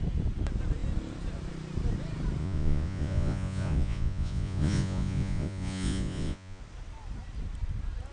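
Beach ambience: indistinct voices of people on the beach over a heavy low rumble of wind on the microphone. The higher sounds drop away abruptly about six and a half seconds in.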